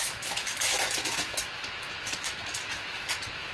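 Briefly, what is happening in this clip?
A trading-card box and pack being handled.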